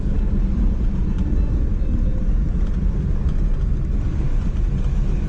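Steady low rumble inside the cabin of a 2019 Jeep Wrangler Rubicon driving along a dirt track: engine running under way with tyre and road noise.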